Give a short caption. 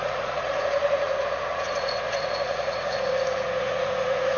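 Snowboard sliding over snow under a steady hum.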